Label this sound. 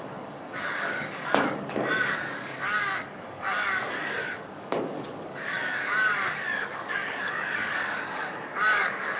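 bird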